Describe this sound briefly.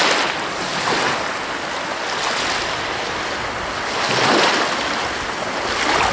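Sea waves breaking and washing over rocks.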